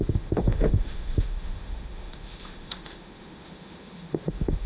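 Handling noise on a kayak: a quick run of soft knocks and clatter in the first second and a half, then another short run of knocks about four seconds in.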